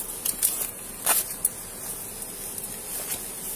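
Handling noise close to a body-worn camera: rustling and a few sharp clicks as objects are picked up and moved, over a steady background hiss.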